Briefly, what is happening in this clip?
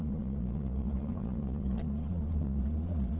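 Inside an Austin Metro: a run of knocks and clicks in the cabin.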